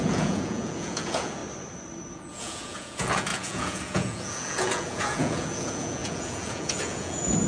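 Metal wall-cladding roll forming machine running, with a steady rumble and a thin high whine. Irregular sharp clanks and knocks of sheet-metal panels and the stacker's moving parts sound over it, about eight of them.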